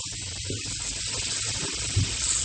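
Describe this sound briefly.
Fidget spinner whirring freely in the hand, a steady faint hiss from its spinning bearing. The owner thinks the bearing was dulled by cologne he rubbed on it, which quiets it but cuts the spin short.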